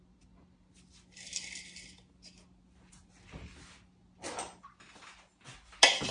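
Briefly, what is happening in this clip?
Several short rustling and scraping handling noises as Oreo biscuits and crumbs are worked onto a cheesecake by hand.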